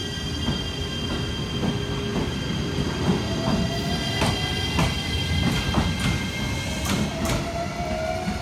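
JR Shikoku 7200 series electric train accelerating away. Its Toyo IGBT VVVF inverter and traction motors whine in steady high tones, with a lower tone rising slowly as it gathers speed. The wheels clack over rail joints throughout.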